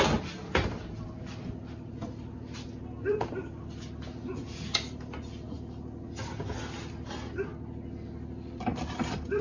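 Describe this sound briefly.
Kitchen handling sounds over a steady low hum: a few separate sharp knocks and clatters of a metal baking tray on a gas hob's grates and a pizza being slid off it onto a plate.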